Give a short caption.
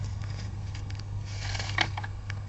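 Pieces of cardstock being handled and slid against each other: faint paper rustles and light taps.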